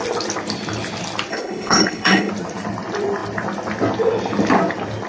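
Tamarind juice being poured into a pot of curry, with two sharp metal clinks against the pot about two seconds in and a few lighter knocks near the end.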